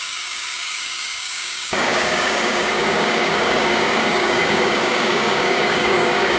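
Delta 14-inch bandsaw running, its blade ripping a thin slice off a teak board against the fence. About two seconds in the sound abruptly turns fuller and louder, a steady running noise with a few steady tones in it, as the board is pushed through and the cut finishes.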